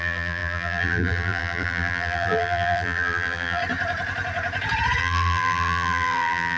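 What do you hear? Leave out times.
Motorcycle running as it rides along, a steady low rumble, with a wavering higher tone rising and falling at a few points.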